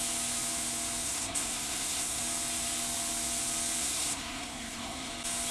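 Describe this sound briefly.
Paint spray gun hissing in trigger-pulled bursts as it sprays primer.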